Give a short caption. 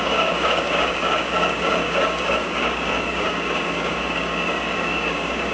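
Vertical milling machine end mill cutting a hex flat into 4140 steel.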